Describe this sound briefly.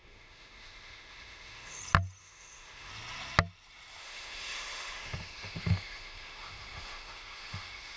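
A car driving through a shallow creek ford: water washing and splashing around the tyres over the running engine, with a number of short, sharp knocks along the way.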